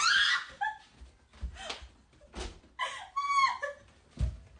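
Two young women shrieking, yelling and laughing as they wrestle, with three sharp thumps of bodies and hands knocking together in between.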